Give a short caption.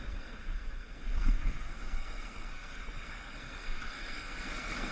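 Small ocean waves breaking and surf washing over the sand, with wind buffeting the microphone.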